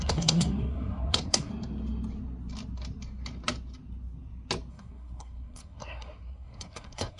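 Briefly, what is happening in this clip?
Irregular clicks and taps of a screwdriver and small parts on a Dell Inspiron 5558 laptop's plastic case as it is taken apart.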